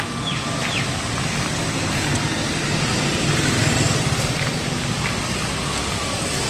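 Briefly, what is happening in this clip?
Road traffic going by.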